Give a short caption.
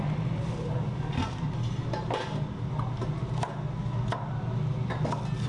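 A kitchen knife chopping green onion stalks on a plastic cutting board.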